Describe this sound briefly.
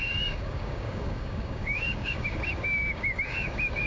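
A person whistling a tune in two phrases over loud wind rumble on the microphone of a moving bicycle.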